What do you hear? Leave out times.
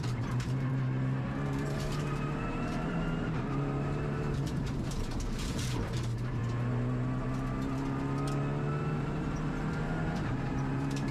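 Rally car engine heard from inside the cockpit at full stage pace, revving up through the gears: its pitch climbs several times and drops back at each shift. Scattered sharp cracks and clatter run over it.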